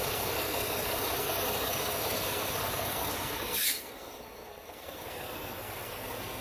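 Volvo D13 inline-six diesel truck engine idling steadily, heard up close in the engine bay. A brief hiss comes just before four seconds in, after which the engine sound drops to a quieter, more distant idle.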